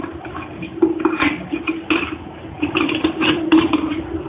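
Light metal clinks and taps from a stainless steel mould stand being set down and settled inside an aluminium pressure cooker, a few scattered knocks, over a faint steady hum.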